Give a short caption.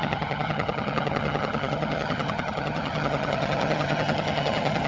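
Helicopter flying overhead: rapid, even rotor chop with a steady engine hum, starting abruptly.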